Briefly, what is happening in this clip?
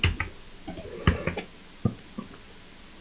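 Computer keyboard keys tapped in short clusters.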